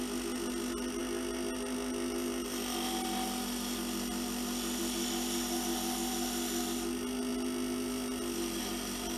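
Lathe running steadily with a hand-held turning tool cutting a spinning Delrin rod. The steady motor hum sits under a hiss of cutting that grows louder from about three seconds in until about seven seconds.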